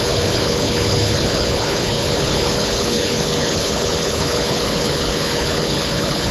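Tsugami M08SYE-II Swiss-type CNC automatic lathe machining with coolant spraying over the cut: a steady rushing hiss, with a steady whine in several tones that stops shortly before the end.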